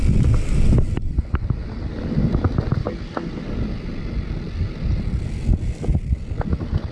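Dartmoor Blackbird 2020 mountain bike riding down a rough dirt trail: tyres rumbling over the ground with frequent sharp knocks and clicks from the bike, and wind on the microphone.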